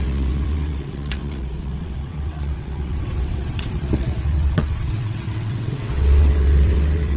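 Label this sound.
rumble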